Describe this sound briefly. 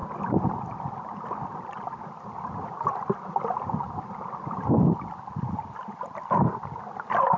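Muffled underwater sound through a waterproof phone case: water rushing and sloshing against the case.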